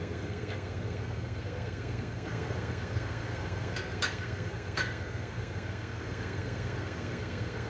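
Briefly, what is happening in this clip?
Steady low machine hum with a faint high whine, broken by a few sharp metallic clinks and taps of tools on metal.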